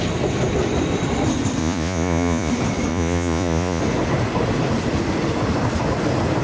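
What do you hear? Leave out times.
Diesel-hauled express passenger train rolling past close by as it pulls into the station, its coach wheels clattering over the rail joints.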